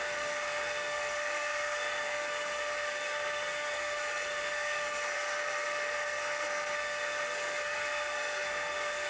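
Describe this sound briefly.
Benchtop belt sander running steadily with its dust-collection hose drawing air, sanding pallet-wood blocks on the belt: an even hiss with a constant whine.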